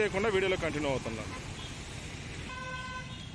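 Road traffic passing, with a single short vehicle horn toot, one steady tone about half a second long, about two and a half seconds in.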